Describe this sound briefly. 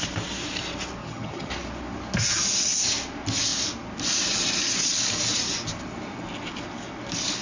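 Hands, one in a cotton work glove, handling a tablet's LCD panel and frame on a bench: scattered light taps and clicks, with a few short hiss-like rubs.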